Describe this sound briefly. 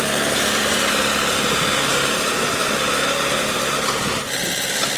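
Diesel engine of a JCB 3DX backhoe loader running steadily while the machine pushes and digs earth.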